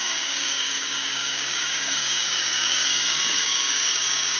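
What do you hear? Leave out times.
Micro RC helicopter's electric motor and rotors whining with several high pitches at once.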